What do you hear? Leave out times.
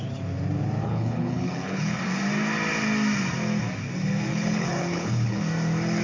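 Subaru Impreza's flat-four boxer engine revving hard and easing off again and again as the car is driven through tight turns, its pitch rising and falling several times.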